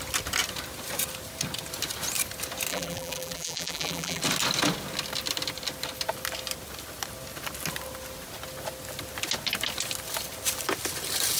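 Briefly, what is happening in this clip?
Young rabbits shuffling on a wire-mesh cage floor and nosing at pellets in a metal feeder.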